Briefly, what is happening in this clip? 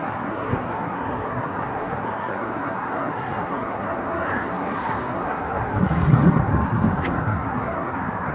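Steady outdoor background noise: a low, even rumble.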